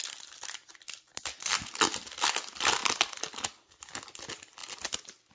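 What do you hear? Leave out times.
A foil Yu-Gi-Oh booster pack wrapper being torn open and crinkled by hand.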